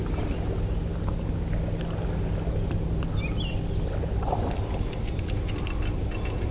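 Steady low rumble with a few faint scattered clicks; a little past the middle, a short run of rapid sharp ticks lasts about a second.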